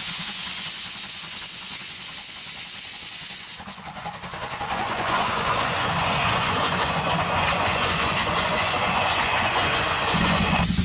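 Steady loud hiss of steam venting from the cylinder drain cocks of the C12 66 steam tank locomotive, which cuts off abruptly about 4 s in. Passenger coaches then roll past close by, their wheels rumbling and clicking over the rails, and a deeper drone joins near the end.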